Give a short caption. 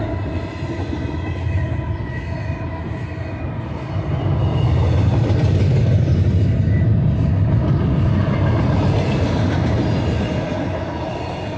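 Double-stack container train's loaded well cars rolling past close by: a continuous rumble of steel wheels on rail, swelling louder a couple of times, with steady high wheel squeal ringing over it.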